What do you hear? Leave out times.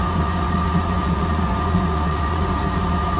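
Mabru SC7DC 12-volt 7,000 BTU marine air conditioner running, its blower pushing close to 200 CFM out of the discharge: a steady hum with a thin steady whine over a rush of air.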